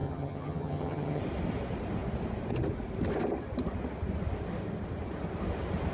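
Steady low rumble of a Mercedes city bus driving through town, heard from inside the bus. A few short knocks and rattles stand out: one right at the start and a cluster about two and a half seconds in.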